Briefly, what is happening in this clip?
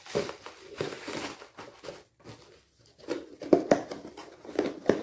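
Plastic bag and cardboard box handled by hand: irregular crinkling and rustling with light knocks and clicks.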